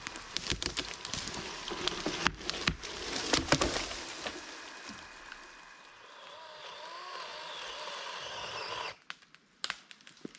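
Felled larch tree going over: wood cracking and splintering with branches snapping, a rapid run of sharp cracks loudest two to four seconds in, then dying away into quieter rustling before the sound cuts off sharply near the end.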